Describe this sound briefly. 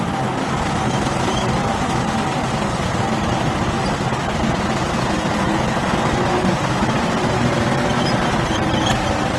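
Heavy diesel engines of a Shantui crawler bulldozer and a tipping dump truck running steadily as the dozer pushes earth.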